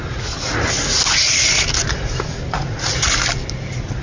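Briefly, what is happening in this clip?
Cord being pulled and wrapped around wooden poles for a lashing.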